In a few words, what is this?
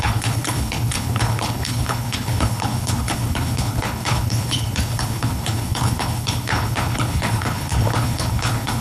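guinea pig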